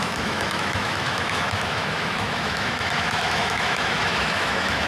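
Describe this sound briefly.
H0-scale model train with an M41 diesel locomotive model running along the track, its wheels and motor making a steady rattling hiss dotted with small irregular clicks.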